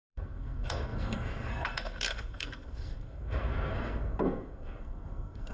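Irregular metallic clicks and knocks of a small ratchet wrench and its socket tightening the ignition coil hold-down bolts, with one sharper knock about four and a half seconds in, over a low steady rumble.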